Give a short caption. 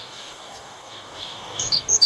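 Songbirds singing.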